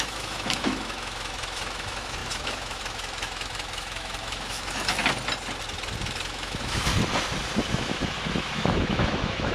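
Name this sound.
backhoe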